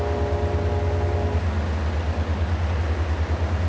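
Diesel engine running as a low, steady rumble with a fast, regular pulse. A steady horn note sounds over it for the first second and a half, then stops.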